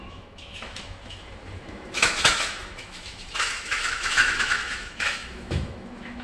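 Cake sprinkles rattling in a small jar as it is shaken over cupcakes, in two short bouts, with light clicks of containers being handled on the counter.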